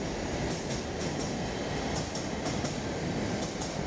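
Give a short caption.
Long train of mineral hopper wagons rolling past at speed: a steady rumble of steel wheels on rail with a clickety-clack over the rail joints.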